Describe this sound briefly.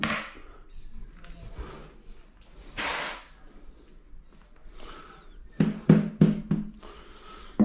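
Rubber mallet tapping a large-format tile down into a wet mortar bed: clusters of short, dull knocks.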